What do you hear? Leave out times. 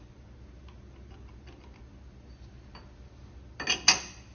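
Sparse metallic clicks and knocks, some in quick pairs, as a steel pipe is handled and set into the bore of a lathe chuck, over a steady low hum.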